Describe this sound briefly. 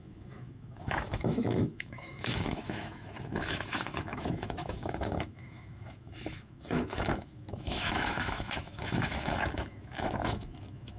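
A cardboard model-kit box being opened and unpacked by hand: irregular rustling, crinkling and tearing of paper and packaging, broken by sharp knocks and clicks.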